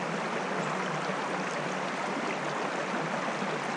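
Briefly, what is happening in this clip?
Shallow stream rushing steadily over rocks in a riffle close to the microphone.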